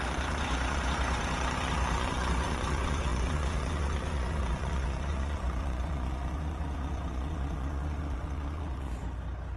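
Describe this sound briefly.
Volvo FM410 truck's 13-litre six-cylinder diesel idling steadily, first heard beside the cab.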